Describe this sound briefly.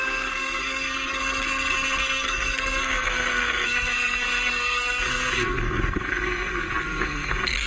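Onboard sound of a Mach1 kart's BMB HAT two-stroke engine running at high revs, pitch climbing slowly along the straight.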